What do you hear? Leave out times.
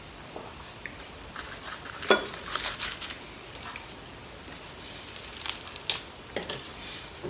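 A person eating with bare hands, picking apart fried fish and rice on a plate, with chewing and scattered clicks and taps against the dishes.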